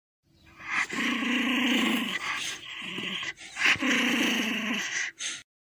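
A dog growling: two long growls with a short break between them, then a brief final snarl.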